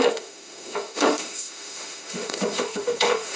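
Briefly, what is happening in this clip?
Wrench tightening a threaded pipe fitting into a metal laundry-tub faucet: irregular metallic clicks and scrapes.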